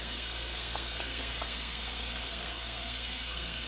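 Steady, even hiss with a low electrical hum underneath: room tone and microphone noise.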